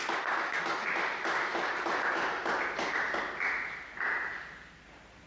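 A small congregation applauding in a church, a few irregular handclaps a second that thin out and die away about four seconds in.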